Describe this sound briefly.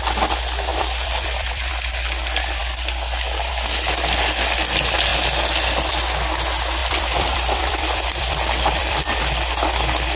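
Breaded buffalo fish fillets deep-frying in hot oil.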